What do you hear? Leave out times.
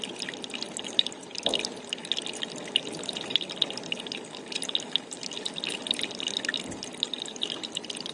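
Water dripping and trickling in a steady, dense patter of small drops, with a few slightly louder knocks now and then.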